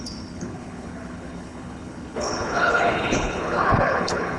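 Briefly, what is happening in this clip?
Basketball gym ambience.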